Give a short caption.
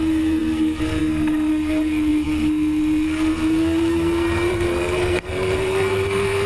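Onboard sound of a 2005 Suzuki GSX-R600's inline-four engine running hard on track.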